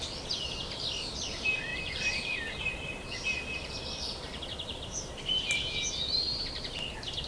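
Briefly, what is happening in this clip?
Several small birds chirping and singing in overlapping calls and trills without pause, over a steady low background rumble of outdoor ambience.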